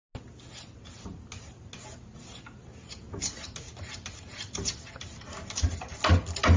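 A cat clawing at a kitchen cupboard door, its claws scraping the wood in quick repeated strokes that start faint and grow louder. Near the end the door knocks several times in quick succession as the cat pulls at it.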